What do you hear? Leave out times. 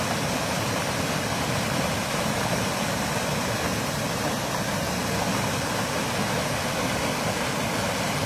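Pumped water gushing out of large outlet pipes and crashing into a stream, a steady churning rush of foaming water.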